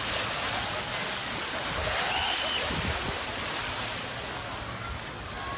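Steady seaside ambience: the wash of the sea below, with wind rumbling on the microphone.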